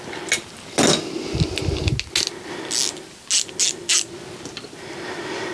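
Steel sockets and a ratchet being handled: a socket pulled off a socket rail and pushed onto a ratchet's square drive, giving a few scattered metal clicks and clinks. The loudest click comes about a second in, and a quick run of smaller clicks follows a little after the middle.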